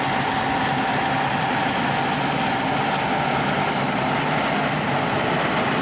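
Scammell Explorer military recovery tractor's engine running under load as it tows a low-loader carrying a Scammell Constructor, a steady, even drone with no change in pitch.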